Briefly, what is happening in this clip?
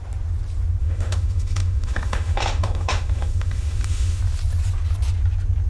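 A steady low rumble starts as the sound opens.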